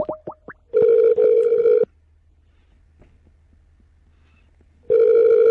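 Ringback tone of an outgoing phone call: two loud warbling rings about three seconds apart, after a few short rising chirps as the call connects.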